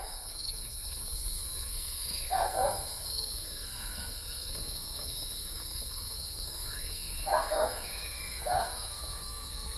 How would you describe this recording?
Cicadas, Dogs barking, Frogs, The sound of the Birds, Miaow, Sony PCM D50 + Soundman OKM II